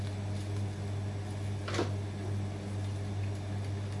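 A steady low hum throughout, with one sharp knock about two seconds in as the plastic electric kettle is set down on the table.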